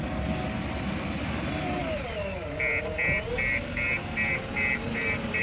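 JCB 3DX backhoe loader's diesel engine running, its note dipping and then rising again about halfway through. Then a reversing alarm starts beeping steadily, about two and a half beeps a second.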